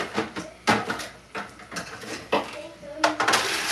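A serving utensil clinking and scraping against metal cooking pots and a plate as food is dished out: a few sharp clinks, then a longer stretch of busier scraping noise near the end.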